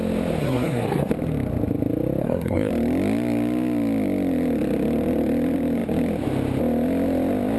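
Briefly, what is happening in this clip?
Honda 450 dirt bike's single-cylinder four-stroke engine running hard off-road, its pitch rising and falling with the throttle.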